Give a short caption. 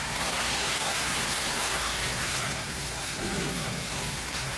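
Fire engine running steadily, a low hum under an even rushing noise from hose streams and the burning building.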